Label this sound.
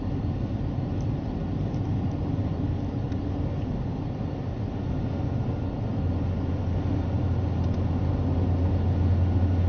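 car interior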